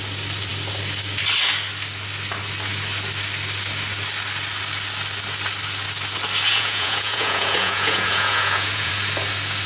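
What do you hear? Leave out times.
Chicken pieces sizzling and frying in a hot steel wok, stirred and scraped with a wooden spatula through a pounded turmeric and bird's eye chili paste, with scattered clicks of the spatula against the wok. The chicken is being seared to dry off its water before the dish is simmered. A steady low hum runs underneath.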